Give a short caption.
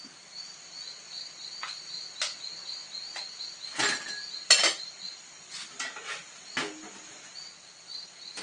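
Night insects chirping in a steady, high, pulsing trill, with scattered clinks and knocks of crockery and a cooking pot as rice is served from the pot.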